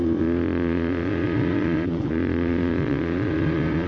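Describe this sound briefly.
Royal Enfield Interceptor 650's 648 cc parallel-twin running through Lextek slip-on exhausts while being ridden and accelerated. The exhaust note rises and drops briefly at each of several gear changes.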